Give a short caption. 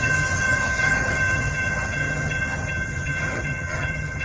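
Long freight train of boxcars rolling slowly past and away.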